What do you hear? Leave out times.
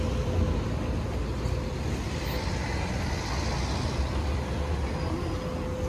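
City street traffic: motor vehicles running and passing in a steady low rumble.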